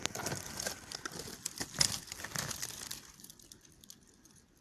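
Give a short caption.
Irregular rustling and crackling of dry forest undergrowth and pine-needle litter being brushed through, in uneven bursts with short quieter gaps.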